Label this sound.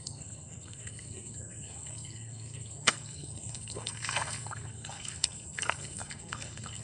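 water splash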